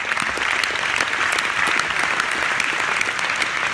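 Audience applauding: dense, steady clapping from a large crowd, starting just before and holding at an even level.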